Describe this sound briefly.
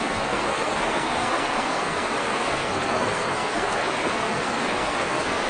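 River water rushing steadily over rocks: an even, unbroken noise that does not change.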